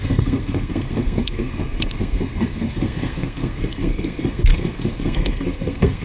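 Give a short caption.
Sailboat's engine running steadily under way, a dense low throb.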